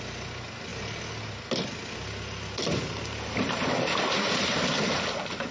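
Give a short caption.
Subaru estate car's engine revving in three long surges as it strains to tow a mired tractor out of water on a rope, with a few sharp knocks in between.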